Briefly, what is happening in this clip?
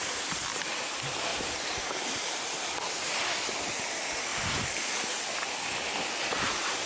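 Steady rush of a waterfall, with scattered clicks and knocks of the rope and metal abseiling gear close by.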